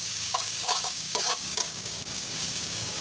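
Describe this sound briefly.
Pad thai noodles stir-frying in a steel wok: a steady sizzle, with a metal spatula repeatedly scraping and clinking against the pan.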